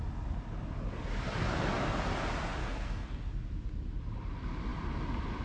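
A sea wave breaking and washing up the shore, swelling to its loudest about one and a half seconds in and then fading, over a steady low rumble of wind on the microphone.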